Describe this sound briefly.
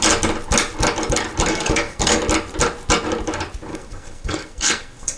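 Close-up handling sounds at a watchmaker's bench: metal tool clinks and the crinkle of plastic bubble wrap as a case-back opener die is fitted to a Rolex Oyster case back.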